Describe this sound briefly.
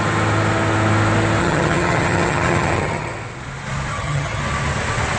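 Heavy diesel trucks labouring uphill, engines droning steadily and growing louder as they come close, with tyres hissing on the rain-soaked road.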